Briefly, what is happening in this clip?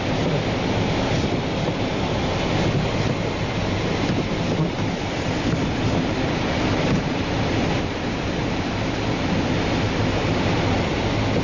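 Steady engine-and-fan rumble heard inside a car's cabin, with a few knocks and scrapes of a plastic snow shovel clearing snow from the windscreen.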